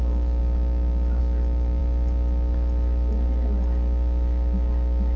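Steady electrical mains hum, strongest at the low end with a ladder of fainter steady overtones above it, unchanging throughout.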